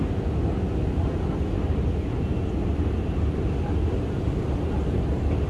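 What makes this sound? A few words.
train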